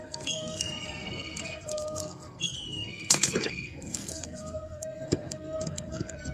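Utility knife blade scraping the heads off matchsticks onto paper in short scratches, with one loud scrape about halfway through. High trilled, falling bird calls sound twice in the background.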